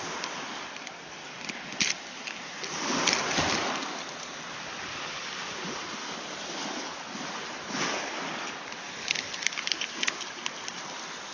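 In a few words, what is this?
fish scaling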